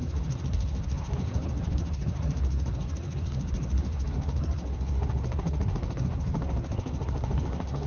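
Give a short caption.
Helicopter engine and rotor noise heard inside the cabin in flight: a loud, steady low drone that does not change.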